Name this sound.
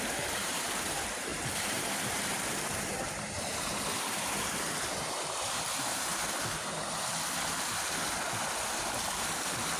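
ocean waves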